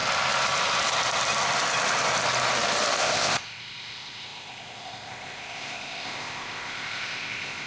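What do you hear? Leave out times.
Harvest machinery in the field. First comes a loud, even rushing noise from a John Deere 6250R tractor hauling a grain trailer over stubble. After an abrupt cut, a Claas Lexion 7500 combine harvester runs steadily alongside the tractor.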